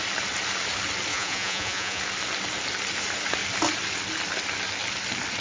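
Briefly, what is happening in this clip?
Chicken pieces sizzling in hot oil in a wide metal karahi: a steady frying hiss with scattered small pops and spits.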